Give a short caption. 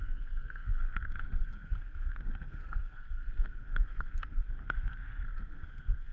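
Mountain bike ridden fast down a rough enduro trail: wind buffeting the microphone, with frequent clattering knocks and rattles from the bike over bumps. A steady high-pitched buzz runs underneath.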